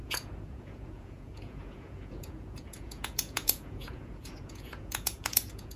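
Scattered sharp clicks and ticks of a metal tactical flashlight and its rail mount being handled and fitted together, in two small clusters after the middle.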